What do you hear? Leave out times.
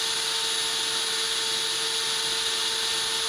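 Yasuka YID318 cordless brushless impact drill running free in low gear (speed 1, drill mode), its chuck turning about 553 RPM, a steady whine.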